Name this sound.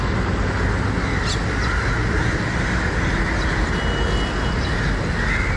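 crow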